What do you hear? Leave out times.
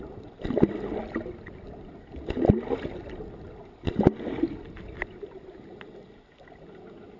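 Water sloshing and gurgling around an underwater camera, muffled.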